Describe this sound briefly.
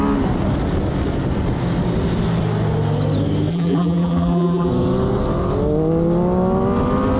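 Motorcycle engine at racing speed, over a steady rushing noise.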